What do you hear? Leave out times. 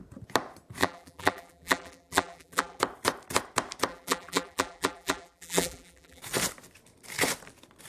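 Kitchen knife chopping green squash and bok choy on a plastic cutting board.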